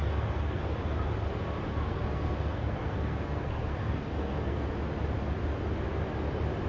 Atmosphere mid tunnel under Southwark Bridge, Queen Street Place, London, UK - Midtunnel under Southwark Bridge, atmosphere, 2 joggers
Utterly constant sonic atmosphere of the foot tunnel under Southwark Bridge. There are some nice historic pictures of the bridge and the area in tiles on the walls. The distant bleeps are from the City of London waste site nearby. Two lunchtime joggers and a woman with a dog pass during the recording.
England, United Kingdom